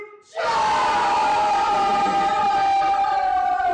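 A group of voices letting out one long, very loud shout together. It starts suddenly about half a second in and is held for over three seconds, its pitch sinking slightly.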